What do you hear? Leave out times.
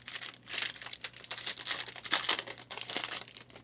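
Foil trading-card packs of Prizm Draft Picks football cards being torn open and crinkled by hand: a continuous crackle of wrappers.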